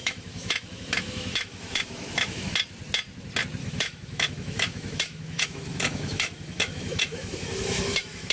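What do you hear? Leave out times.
Hammer tapping the rim of a cylinder bore on an Isuzu 4BC2 engine block.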